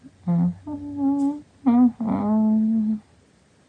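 A woman humming a short tune to herself, about four held notes, the last and longest ending a little after three seconds in.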